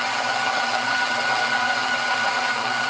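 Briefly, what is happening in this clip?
Electric espresso grinder motor running steadily as it grinds coffee beans into a portafilter, with a steady hum and whine.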